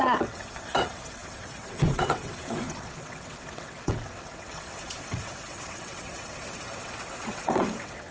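Jackfruit chunks in a little water sizzling in a nonstick pan over high heat as they come up to the boil: a steady sizzle broken by a few sharp knocks of a utensil against the pan and a louder clatter near the end.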